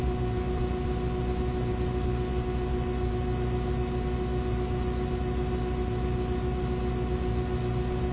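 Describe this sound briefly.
Steady electrical hum made of several fixed tones over a constant hiss, unchanging, with no other sound: the background noise of a blank stretch of video recording.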